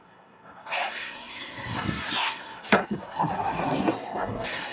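Arrma Kraton 6S brushless RC monster truck running hard, starting about a second in: its motor whine rises and falls over a dense rushing noise, with a sharp knock just before the three-second mark.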